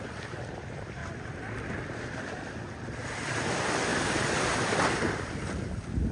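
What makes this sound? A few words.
sea waves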